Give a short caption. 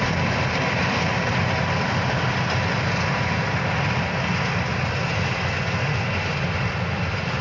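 Yanmar rice combine harvester's diesel engine and cutting and threshing machinery running steadily while harvesting. The drone slowly grows fainter as the machine moves away.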